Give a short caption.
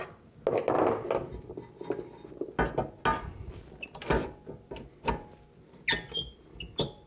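Wood lathe tailstock being worked along the metal lathe bed: a run of irregular metal clunks and scrapes.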